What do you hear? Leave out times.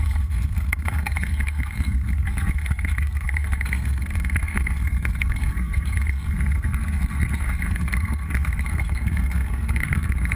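A mountain bike riding over a dry dirt trail: a steady rumble of wind on the microphone and tyres on dirt, with many small clicks and rattles from the bike over the rough ground.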